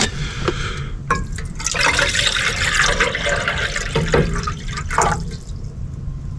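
Water poured from a metal water bottle into a Jetboil cooking cup, a splashing pour of a few seconds that trails off near the end. A few clicks and knocks of handling the bottle come first.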